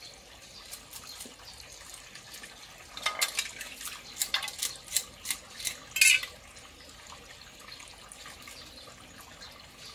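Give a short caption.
A knife working on fish flesh against a cutting board, with scattered clicks and clatter.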